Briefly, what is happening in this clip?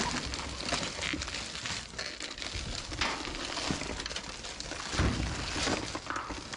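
Shattered laminated windshield glass crackling and crunching as the crazed sheet is pulled out of the truck's frame and bunched up, with loose bits of glass clinking.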